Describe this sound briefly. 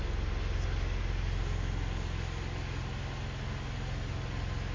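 Mazda 3 engine idling steadily through an aftermarket Speed cat-back exhaust, with a K&N air filter, giving a deep, even exhaust drone.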